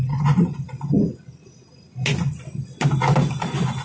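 Wire cutters snipping through a UPS battery lead to remove its broken crimp terminal: one sharp snap about two seconds in, amid light clicks and rustle from handling the tool and wire.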